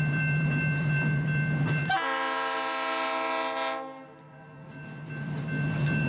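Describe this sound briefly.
A grade-crossing bell rings steadily while an approaching diesel locomotive sounds its air horn in four blasts, the usual grade-crossing signal.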